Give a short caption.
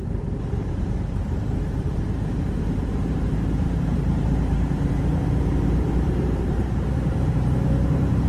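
Truck engine running steadily with road noise.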